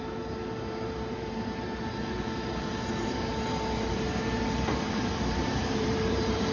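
Atlas Copco GA11 FF rotary screw air compressor running with a steady whine over a rushing noise that grows louder, with one sharp click about four and a half seconds in. Near the end the whine drops in pitch and fades as the compressor winds down.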